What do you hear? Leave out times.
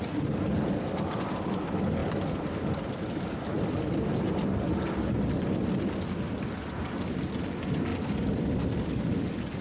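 Thunder after a nearby lightning strike.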